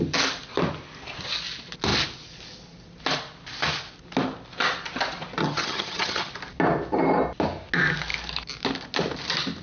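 Groceries being unpacked onto a kitchen countertop: plastic clamshell containers, a can and packages set down one after another with sharp taps and clatters, and plastic packaging crinkling now and then.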